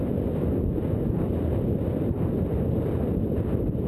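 Wind buffeting the microphone of a camera mounted on a galloping horse: a loud, steady rush.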